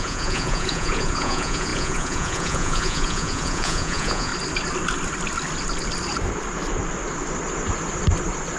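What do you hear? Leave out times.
River water trickling, with a steady high insect whine and a faint, rapidly repeated insect chirping over it.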